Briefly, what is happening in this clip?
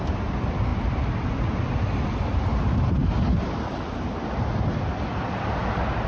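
Street traffic: cars passing through an intersection, a steady hum of tyres and engines that swells as cars go by, with low wind rumble on the microphone.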